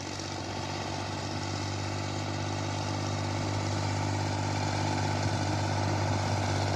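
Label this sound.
tractor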